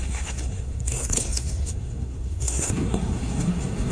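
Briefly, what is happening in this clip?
Kitchen knife slicing through a red onion onto a banana leaf: a few separate crisp cuts.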